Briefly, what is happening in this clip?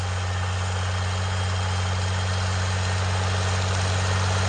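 Farmall 756 tractor engine running steadily while the tractor works snow with its blade.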